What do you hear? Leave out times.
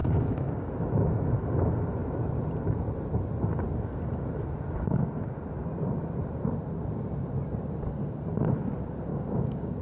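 Distant fireworks display.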